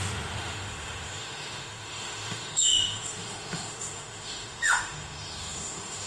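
Short high chirps of a small bird, one about two and a half seconds in and a falling call about four and a half seconds in, over faint steady room noise.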